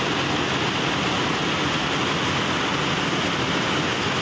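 Heavy rain falling steadily on a concrete rooftop floor, an even, unbroken rush of noise.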